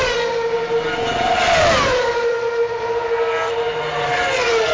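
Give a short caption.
Open-wheel race cars passing one after another at full speed, each high-pitched engine note dropping in pitch as it goes by, over a steady high engine note.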